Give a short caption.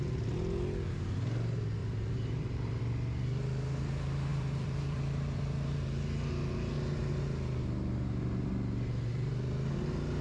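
Polaris ATV engine running while the quad is ridden along a dirt trail, its pitch rising and falling with the throttle.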